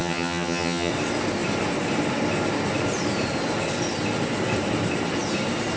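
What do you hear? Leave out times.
Rotary labeling machine and bottle conveyor of a water-bottling line running at speed.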